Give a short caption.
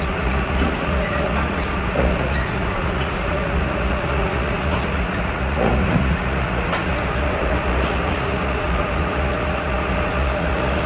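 Kirow diesel-hydraulic rail crane running steadily while lifting and placing a track panel.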